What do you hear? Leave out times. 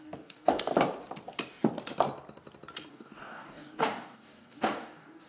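Metal tools and chainsaw parts clanking on a workbench as a bearing puller, a steel bar and a crankshaft are handled and set down: a string of sharp knocks and clinks at uneven intervals.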